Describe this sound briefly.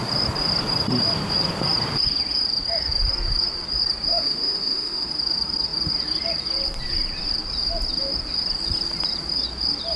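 Crickets chirping faintly in a continuous high trill, with soft clicks and rustles from people eating by hand during the first two-thirds.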